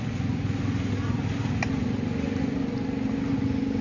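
A steady low rumble, with one faint click a little under two seconds in.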